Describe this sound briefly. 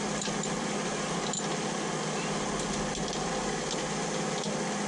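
Scattered metallic clicks of a ratchet wrench snugging the nuts on a propeller shaft coupling, over a steady machinery hum.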